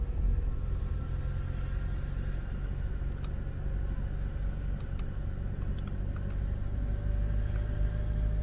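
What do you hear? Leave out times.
Low, steady rumble of a car driving, engine and road noise together.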